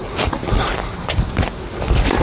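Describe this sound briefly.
Tennis ball strikes and bounces on an outdoor hard court: about five short, sharp knocks.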